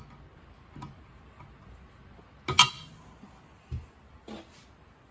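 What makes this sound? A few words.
metal tools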